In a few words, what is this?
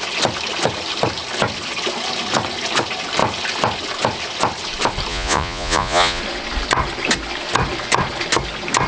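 water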